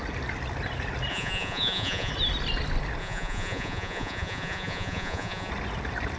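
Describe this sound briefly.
A small stream trickling steadily.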